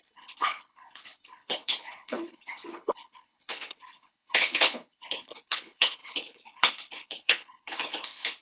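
Eating at a table: a string of short, irregular clicks and smacks from spoons and forks on plates and from chewing, with a louder cluster about four and a half seconds in.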